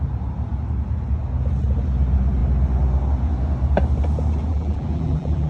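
A steady low motor-like rumble and hum. About three and a half seconds in there is one sharp knock as the potted plant is set down on its tray, followed by a few faint ticks.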